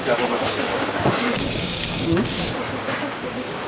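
Indistinct voices murmuring in a large hall, with a hiss lasting about a second, starting about one and a half seconds in.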